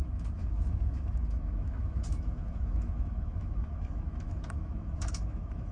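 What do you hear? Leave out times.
Cabin noise in an Airbus A380-841 rolling out on the runway after touchdown: a deep, steady rumble that slowly dies away as the aircraft slows, with a few light clicks and rattles.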